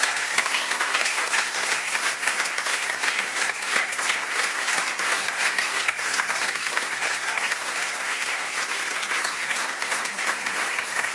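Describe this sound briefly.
Audience applauding.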